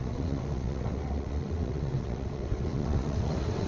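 Steady rumble and rush of a moving train heard from on board, its wheels running on the rails.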